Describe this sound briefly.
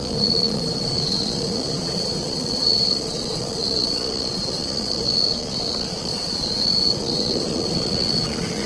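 Insects trilling in a steady high chorus that pulses evenly.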